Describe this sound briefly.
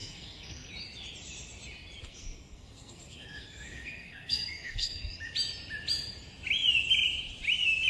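Birds chirping and singing faintly.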